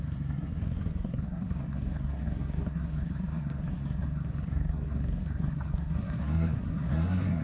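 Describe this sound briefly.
Engine of a propane-powered Cat C5000 forklift running as it drives, its speed rising and falling repeatedly.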